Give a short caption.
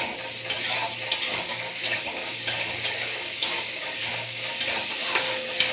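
Dried fish (shutki) sizzling as it fries in oil and spices in a metal kadai, while a metal spatula stirs and scrapes it, clicking irregularly against the pan. A steady faint hum runs underneath.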